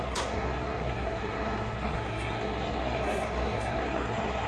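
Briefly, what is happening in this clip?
Rigiva universal milling machine running with its table on longitudinal power feed: a steady mechanical hum with a fixed whine from the feed drive.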